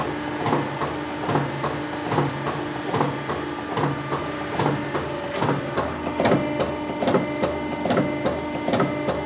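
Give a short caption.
20-ton hydraulic jewellery press stamping chain in its die, the ram cycling in a quick, even rhythm over the steady hum of its hydraulic pump.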